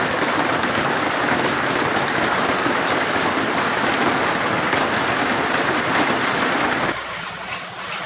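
Hailstorm: hail and heavy rain pelting down, a loud, dense, steady rush of noise. About seven seconds in it cuts abruptly to a quieter hiss of falling hail.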